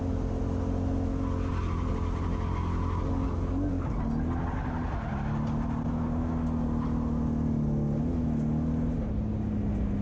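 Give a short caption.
BMW E36 328is's M52 straight-six held at high revs while drifting, with tyres squealing.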